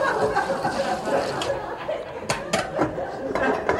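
Laughter and low chatter, with a few sharp metallic clinks about halfway through as a lid is set on a metal soup pot.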